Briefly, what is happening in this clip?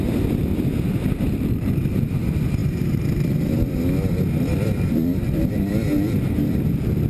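Kawasaki KDX220's two-stroke single-cylinder engine running under load, its pitch rising and falling with the throttle.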